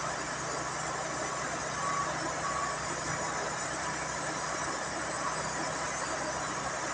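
Heavy diesel engine running steadily, with faint short beeps now and then.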